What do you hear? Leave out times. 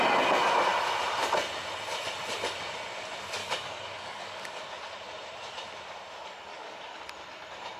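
Diesel-hauled passenger trains on the rails: the loud wheel clatter of a train passing close, fading to a quieter rumble.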